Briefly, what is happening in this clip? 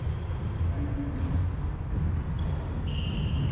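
Badminton rally.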